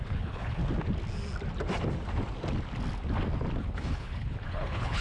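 Wind rumbling loudly on the microphone, with water splashing and slapping against the hull of an International Canoe sailing at speed; the sharpest splashes come about one and a half seconds in and near the end.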